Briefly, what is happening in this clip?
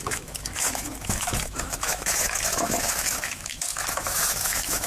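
Crushed ice being bitten and chewed close to a lapel microphone.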